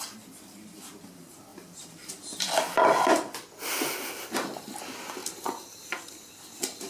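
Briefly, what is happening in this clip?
Wooden dog puzzle toy clattering and knocking as a dog noses and paws at its discs and lids. There are scattered light clicks and knocks.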